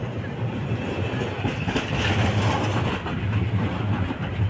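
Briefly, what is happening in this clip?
Red-and-white articulated city tram passing at close range.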